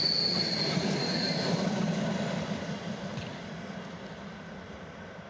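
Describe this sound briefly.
Eight-car ER9M electric multiple unit passing close at speed.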